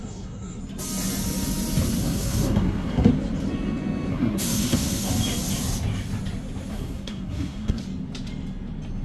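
The CNG engine (C6GB G240) of a 2021 Hyundai Green City city bus runs with a steady low rumble. Two loud bursts of compressed-air hiss from the bus's pneumatic system come about half a second in and again about four and a half seconds in, each lasting one to two seconds.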